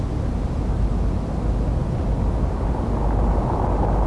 Berlin: Vermessungspunkt Maybachufer / Bürknerstraße - Klangvermessung Kreuzkölln ::: 08.09.2010 ::: 02:04